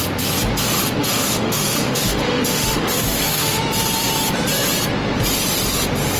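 Aerosol electrical contact cleaner sprayed in a quick series of short hissing bursts, roughly two or three a second, with a brief pause about five seconds in. It is being used to wash ground-up brush dust out of a disassembled tractor starter.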